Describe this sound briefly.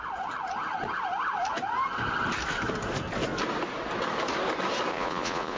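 Police siren in a fast yelp.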